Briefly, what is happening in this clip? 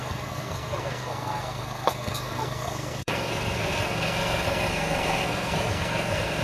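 Open-air market sound: a small engine running steadily under the chatter of people nearby.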